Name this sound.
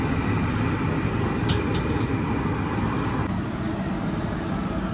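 background noise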